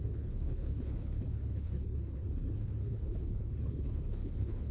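Steady low rumble of wind buffeting the microphone over the running engine of an offshore fishing boat.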